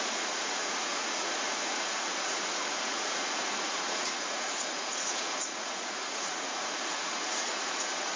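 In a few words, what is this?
forge blower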